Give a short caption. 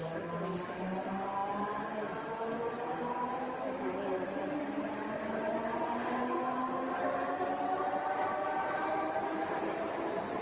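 Electric suburban local train pulling out of the platform: its traction motors whine in several tones that climb steadily in pitch as it gathers speed, over the rumble and clatter of the wheels.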